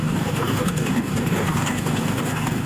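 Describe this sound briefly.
Small engine of a cassava slicing machine running steadily while roots are fed in and chipped.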